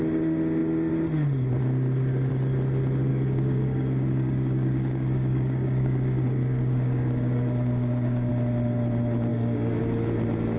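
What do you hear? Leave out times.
Classic Mini's four-cylinder A-series racing engine, heard from inside the cabin, accelerating hard with its note climbing and dropping sharply at two quick gear changes.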